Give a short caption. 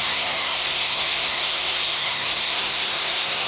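Steam locomotive standing with steam hissing steadily from low down on the engine.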